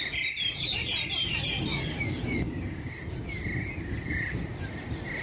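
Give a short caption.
A tree full of wild starlings and mynas calling.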